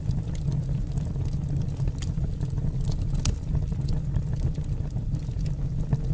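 Pellet burner flame: a steady low roar with scattered sharp crackles.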